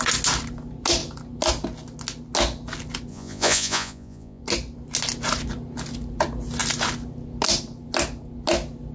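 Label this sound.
slime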